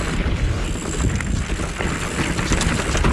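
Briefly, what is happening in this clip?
Mountain bike being ridden on a dirt forest trail, heard through an onboard GoPro: a steady rush of tyre and wind noise with frequent rattles and knocks from the bike over bumps.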